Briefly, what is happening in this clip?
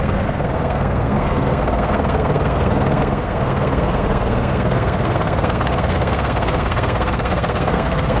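Airbus AS350 B3e Esquilo helicopter in flight, its rotor and turbine making a constant noise with a steady low drone underneath.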